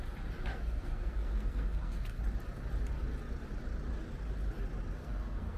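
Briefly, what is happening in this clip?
City street ambience: road traffic with a steady low rumble.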